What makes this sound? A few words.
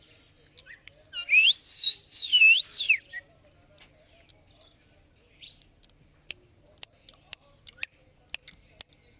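parakeet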